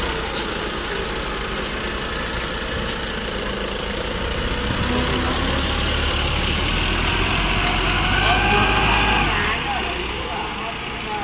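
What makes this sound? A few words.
forklift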